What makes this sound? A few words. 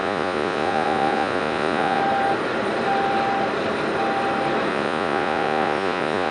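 jet airliner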